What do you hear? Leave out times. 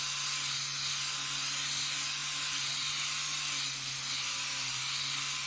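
Electric angle grinder with a copper wire cup brush running steadily, its motor hum under the dense hiss of the spinning wires scrubbing rust off a steel reinforcing bar.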